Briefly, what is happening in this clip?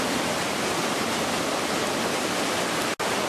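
Steady rush of flowing river water, broken by three very brief gaps.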